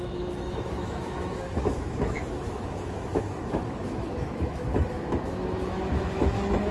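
Hiroshima Electric Railway 3950-series Green Liner articulated tram rolling slowly past through a curve at a track junction. Its wheels click irregularly over the points and rail joints, under a steady low rumble.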